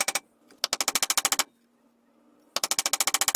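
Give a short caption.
Chisel chopping and paring a mortise in oak.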